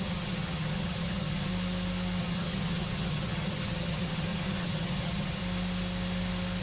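Steady low electrical hum with a faint even hiss, unchanging throughout. Nothing of the truck's motors or tyres is heard.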